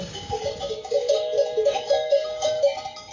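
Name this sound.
cowbell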